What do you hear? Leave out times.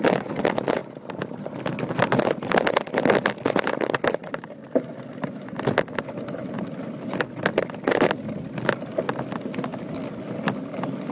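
Voodoo Bizango hardtail mountain bike ridden over a rocky dirt trail: tyres crunching on gravel and the bike rattling over the bumps in a continuous, irregular clatter of small knocks.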